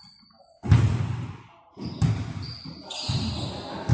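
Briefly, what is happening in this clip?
A basketball bouncing on a gym floor.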